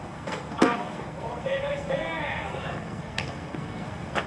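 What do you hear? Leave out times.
A voice calling out across a ball field between pitches, heard over steady open-air background noise. A few sharp knocks come at scattered moments.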